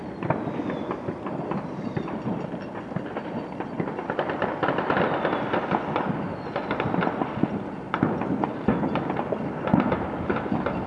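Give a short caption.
Many fireworks going off at once: dense, continuous crackling and banging of bursts.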